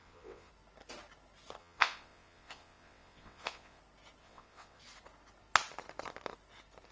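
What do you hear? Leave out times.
A clear plastic candy tube handled and opened by hand: scattered sharp plastic clicks and taps.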